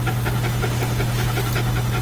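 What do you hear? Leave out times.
Havanese dog panting quickly and evenly, over a steady low hum.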